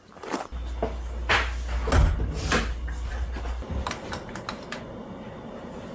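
A run of sharp clicks and knocks from a door being opened and shut and footsteps coming in, with a low rumble under them for a few seconds; the loudest knock comes about two seconds in. A cluster of lighter clicks follows about a second later.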